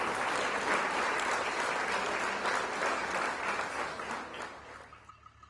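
A crowd applauding and cheering, a dense patter of many hands clapping that fades out about four and a half seconds in.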